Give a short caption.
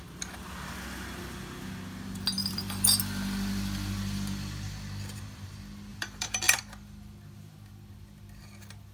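Sharp metallic clinks and taps of ring spanners against a bearing puller on a scooter CVT cover as its bolt and nut are turned to draw out the pulley bearing.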